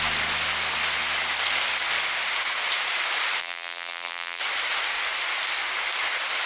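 Recorded rain: a steady hiss of fine pattering drops that cuts in abruptly from silence, with a faint low hum underneath that stops about one and a half seconds in.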